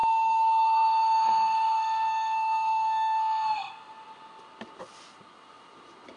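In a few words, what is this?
toy train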